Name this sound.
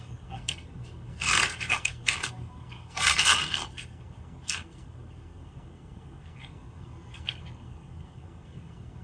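clothing rustle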